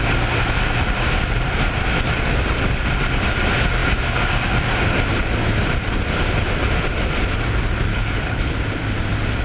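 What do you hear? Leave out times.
A faired touring motorcycle ridden at a steady speed: a steady low engine note under a constant rush of wind over the microphone.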